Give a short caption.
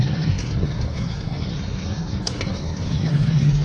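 Steady low hum under a constant rushing, water-like noise, with a few light clicks and knocks.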